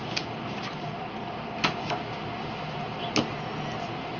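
A handful of short, light clicks and taps as trading cards are handled and laid down on a playmat, over a faint steady room hum.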